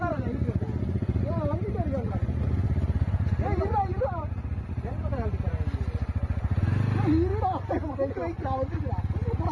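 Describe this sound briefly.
Motorcycle engines running steadily at low revs while the bikes are taken slowly up a steep, rutted dirt trail. Men's voices call out over the engines several times.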